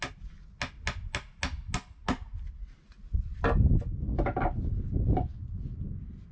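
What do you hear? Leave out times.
A hammer nailing split wooden slats to a batten.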